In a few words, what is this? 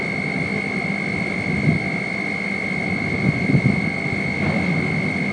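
alarm buzzer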